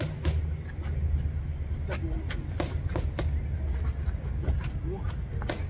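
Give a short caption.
Boxing gloves hitting red focus mitts.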